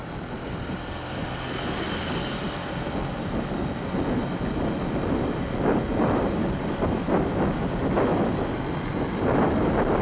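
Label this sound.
car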